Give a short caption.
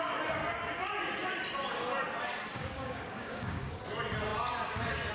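Basketball game play in a large gym: the ball bouncing repeatedly on the hardwood court, mixed with indistinct shouting from players, coaches and spectators.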